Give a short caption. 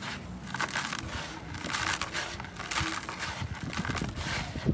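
Hands digging into and squeezing dry, crumbly red dirt in a tub. It sounds like a dense, gritty crunching made of many tiny crackles, growing louder and softer in waves as the hands press and break up the clumps.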